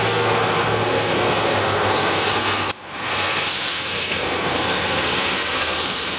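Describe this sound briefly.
Engines of a small Dornier twin-turboprop plane running loud as it lands and rolls out on the airstrip: a high whine over a steady hum.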